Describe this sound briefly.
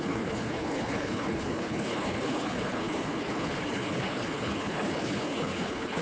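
Hankyu Railway electric train running along the platform.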